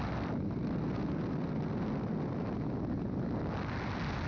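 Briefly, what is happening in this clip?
Baby Ace light aircraft in flight, heard from its open cockpit: the engine running steadily under heavy wind buffeting on the microphone.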